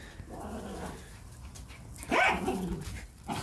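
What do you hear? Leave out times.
Schipperkes barking and growling in play as they tug at a toy.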